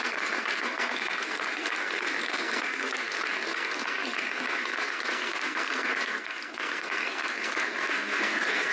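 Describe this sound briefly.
Large audience applauding steadily.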